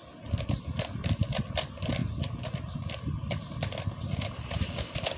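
A 3x3 speedcube being turned rapidly by hand: a fast, irregular run of plastic clicks and clacks from about half a second in, after a single thump at the very start.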